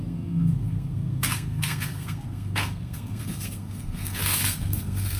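Several short, soft clicks and taps at irregular intervals over a steady low hum.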